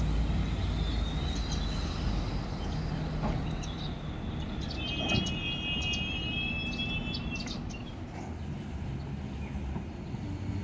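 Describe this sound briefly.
Hong Kong Light Rail car rumbling along curved track, its wheels squealing in high, on-and-off tones.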